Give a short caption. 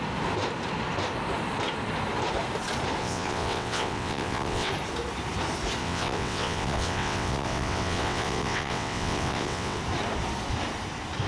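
Railway wheels rolling over rail joints.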